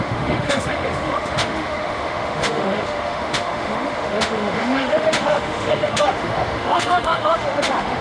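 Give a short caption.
Wheel loader's diesel engine running as the machine works.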